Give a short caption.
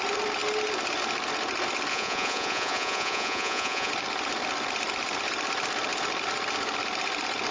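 A small machine running with a steady whirr: a fast, even rattle with several constant tones over it.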